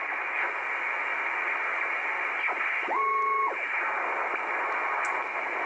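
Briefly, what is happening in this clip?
An Icom IC-R8500 communications receiver in upper sideband mode plays steady shortwave static while its dial is turned across the 19 MHz band, which is empty of signals. A few brief whistles, some of them falling in pitch, pass through the hiss as the tuning sweeps.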